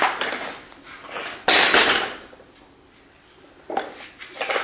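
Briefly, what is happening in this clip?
Loaded barbell and rubber bumper plates clattering and knocking on a lifting platform: a string of separate sharp knocks and clanks.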